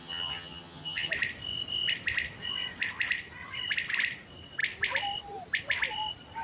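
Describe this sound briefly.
Common quail calling: short, sharp, high notes repeated in quick groups, over and over, with a steady high insect trill behind them.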